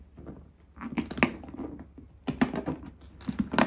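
Handling a structured croc-embossed handbag as its flap is lifted open: rustling with a few clusters of small clicks and knocks.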